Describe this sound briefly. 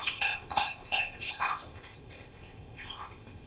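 Close-up eating sounds.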